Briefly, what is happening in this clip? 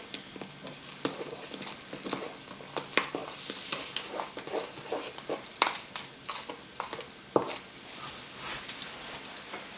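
A spoon stirring pancake batter in a mixing bowl, clinking and scraping against the bowl's sides.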